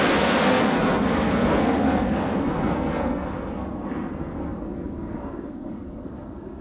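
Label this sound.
engine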